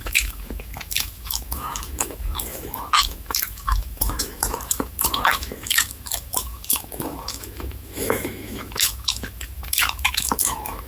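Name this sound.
gum chewing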